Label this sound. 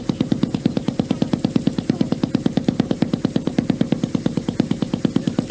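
motor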